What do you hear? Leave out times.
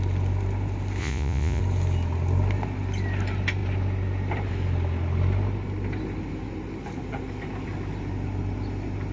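JCB backhoe loader's diesel engine running steadily while the backhoe digs.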